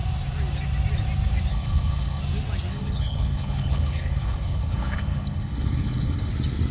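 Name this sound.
golf shot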